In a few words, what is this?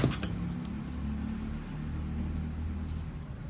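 scissors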